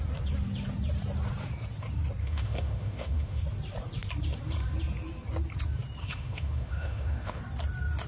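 Chickens clucking in the background, with scattered sharp clicks and crunches of raw vegetables being snapped and eaten.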